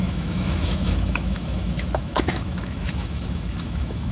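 Small clicks and rustles from handling a plastic mayonnaise jar and sandwich in a car cabin, with one sharp click about two and a half seconds in, over a steady low hum.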